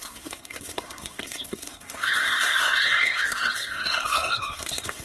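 A group of Pekin ducklings peeping, a dense high chorus that starts loud about two seconds in, over scattered clicks of bills tapping a feeding bowl.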